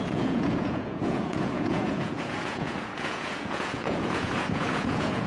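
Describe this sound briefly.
Fireworks going off: a dense run of crackling pops and bangs with a few louder, sharper cracks among them.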